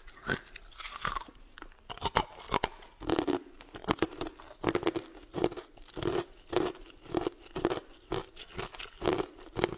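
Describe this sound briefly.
Ice cubes being bitten and chewed close to a lapel microphone.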